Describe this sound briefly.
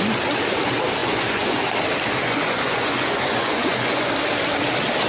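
A small rocky stream running steadily.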